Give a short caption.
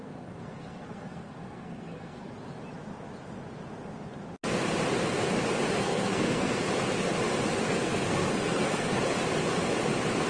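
A river in flood after heavy rain.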